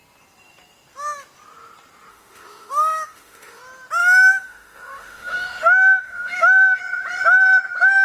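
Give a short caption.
Male Red Bird-of-Paradise giving loud advertising calls.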